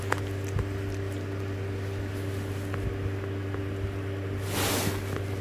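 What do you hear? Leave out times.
A cat and a small dog licking each other, with small wet clicks and smacks of tongues on fur, over a steady low electrical hum.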